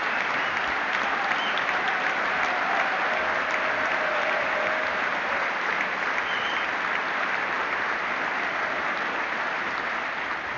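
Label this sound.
applause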